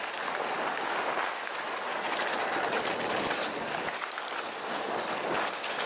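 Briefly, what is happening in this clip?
Mongoose Tyax mountain bike riding over a dirt road: tyres rolling and crunching on the packed dirt and small stones, with the bike rattling and clicking over bumps, in uneven surges.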